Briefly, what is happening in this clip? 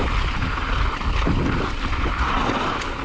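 Electric mountain bike rolling fast over loose, rocky gravel singletrack: tyres crunching and the bike rattling, with scattered knocks from rocks and a heavy rumble of wind on the camera microphone.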